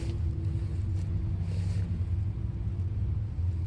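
Hart 40V brushless battery string trimmer running close by: a steady motor hum over a low rumble, with the spinning line swishing through grass twice, at the start and about two seconds in.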